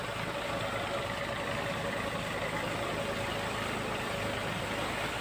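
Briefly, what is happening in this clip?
Water pouring and splashing heavily off a wooden Persian wheel (rahat) into a channel, a loud steady rush, with a steady low hum from the electric motor that drives the wheel underneath.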